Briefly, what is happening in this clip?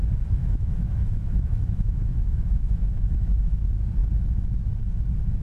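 Cabin noise of a Fokker 100 on its takeoff roll: the rear-mounted Rolls-Royce Tay turbofans spool up to takeoff power.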